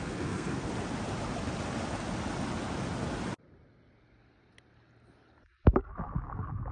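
Creek water rushing over boulders and a small cascade, a steady loud rush that cuts off about three and a half seconds in. After a short, nearly quiet stretch, a sharp knock and then muffled knocks and sloshing from a camera held underwater.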